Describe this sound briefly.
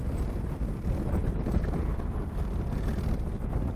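1962 Corvette's numbers-matching 300 hp 327 cubic-inch V8 accelerating.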